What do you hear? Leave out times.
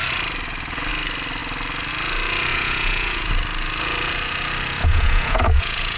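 Dual-sport motorcycle riding a gravel road: steady engine and road noise.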